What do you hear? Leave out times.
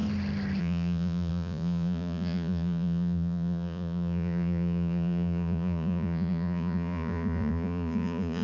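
Honda Integra DC5's four-cylinder engine under hard acceleration on track, heard from inside the cabin. It pulls up through the revs in long rising sweeps.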